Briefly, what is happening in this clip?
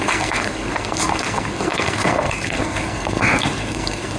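Two people eating fufu and chicken by hand, picked up close by clip-on microphones: chewing and wet mouth sounds with scattered sharp smacks and clicks.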